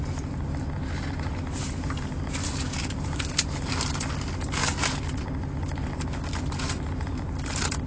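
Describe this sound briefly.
Steady low hum of a truck idling, heard from inside the cab.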